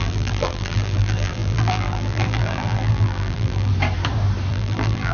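Food sizzling on a hot flat-top griddle, with scattered clicks and taps of metal utensils and a low hum underneath.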